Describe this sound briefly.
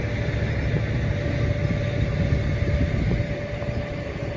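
Slow-rolling Herzog rail train passing, its diesel engine running steadily with a steady whine.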